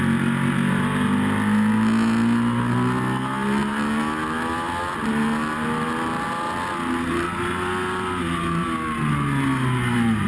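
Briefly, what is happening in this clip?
Ducati 1199 Panigale's Superquadro V-twin at full racing pace, revving up and down through the gears on a track lap.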